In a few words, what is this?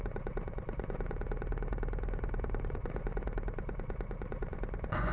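kart engine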